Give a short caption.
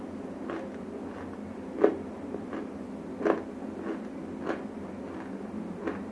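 Dry clay being chewed close to a microphone.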